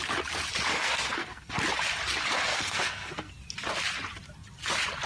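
Shallow muddy water sloshing and splashing in irregular bursts as hands grope through it for fish.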